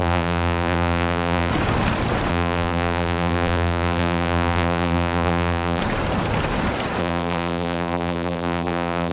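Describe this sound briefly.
Heavy rain falling steadily in a rainstorm, a dense even hiss of drops.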